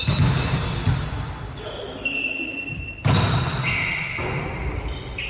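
Volleyball play in a large, echoing sports hall: sharp slaps of the ball being hit, the loudest about three seconds in, with short squeaks of sneakers on the court floor between the hits.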